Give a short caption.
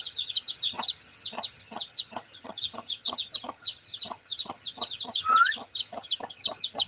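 Decoy junglefowl roosters crowing.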